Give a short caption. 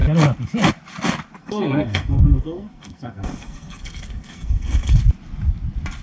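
Digging by hand in stony soil: irregular knocks and scrapes of a pickaxe and loose stones.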